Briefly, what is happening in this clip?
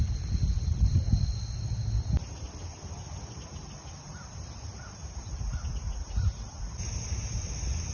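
Steady high-pitched chorus of crickets and other insects.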